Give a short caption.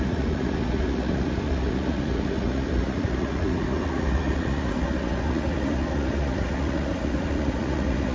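Steady flight-deck noise of a Boeing 737-700 on final approach: an even rush of air with a low steady hum beneath it.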